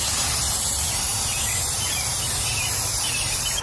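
Steady outdoor background noise: a low rumble and a high hiss, with faint high chirps now and then.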